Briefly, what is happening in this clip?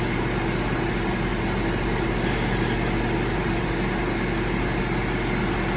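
A steady low hum with a faint hiss underneath, even throughout with no distinct events: the room's background tone.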